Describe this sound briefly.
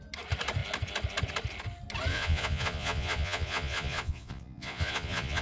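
150cc go-kart engine cranking on its electric starter in fast, even pulses.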